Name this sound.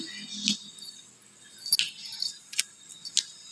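clicks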